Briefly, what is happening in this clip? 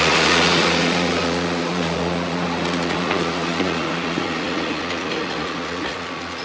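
Diesel passenger railcar running along the line.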